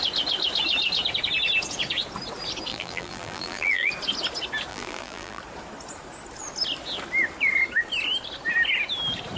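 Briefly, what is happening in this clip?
Small songbirds chirping and twittering over a soft steady hiss.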